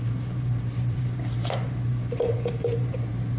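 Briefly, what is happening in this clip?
A spoon scraping and scooping ice cream from a carton and dropping it into a plastic blender cup.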